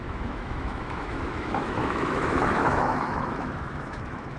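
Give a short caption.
A vehicle passing by on a street.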